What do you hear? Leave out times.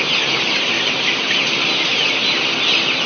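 A large flock of young chicks peeping and cheeping nonstop, many high calls overlapping into a constant chorus. A faint steady hum sits beneath it.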